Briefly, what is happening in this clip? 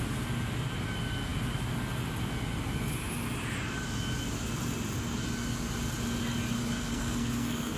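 Fire engine running steadily under load, its engine driving the pump while the aerial ladder's hose sprays water, a dense steady noise with a low engine hum.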